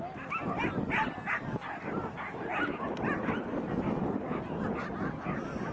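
Dogs barking and yipping in quick, repeated short calls, several a second, over a steady background hum.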